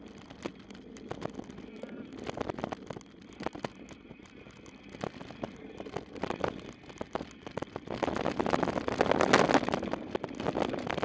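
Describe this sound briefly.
Mountain bike descending a dirt trail at speed: tyres rolling on loose dirt, with the bike rattling and knocking over bumps and wind rushing over the microphone, surging louder several times.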